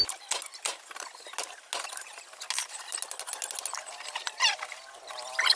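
Irregular light clinks and taps of a hot forged blade and iron tongs being handled on a stone anvil block, opening on the fading ring of a hammer blow just struck.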